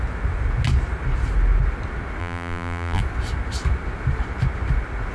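Sharp clicks of plastic trading-card holders being handled and set down on a tabletop: one loud click about a second in, another about three seconds in, then a few fainter taps.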